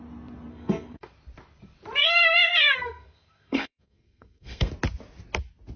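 A domestic cat gives one long meow, its pitch rising and then falling, about two and a half seconds in. A few sharp knocks or thumps follow near the end.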